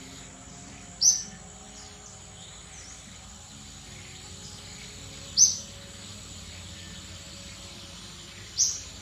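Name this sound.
bird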